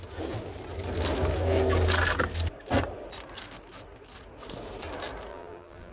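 Handling of a plastic automotive fuse box and its wiring harnesses: a sharp knock about three seconds in and another at the very end, with faint rustling of wires. In the first half a low hum swells and fades.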